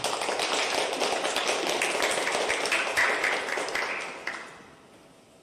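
Audience applauding, the claps dying away about four and a half seconds in.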